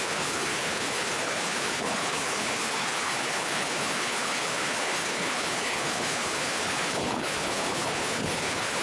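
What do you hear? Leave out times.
Water jetting from a robotic washing arm's spray nozzles onto an F-16 fighter jet's airframe: a steady rushing hiss, with a couple of faint knocks late on.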